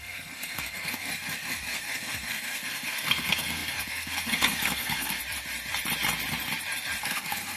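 A drill spinning a braided steel cable inside a cast intake manifold. The whirling cable scrapes and rattles against the inner walls as it scours out carbon deposits. The drill speeds up with a short rising whine at the start, and the sound fades near the end.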